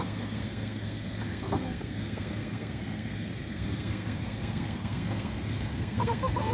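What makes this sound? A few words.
chicken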